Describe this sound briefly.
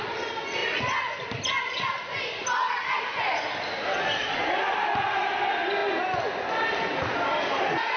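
A basketball bouncing on a hardwood gym floor a handful of times, over steady crowd chatter echoing in a large gym.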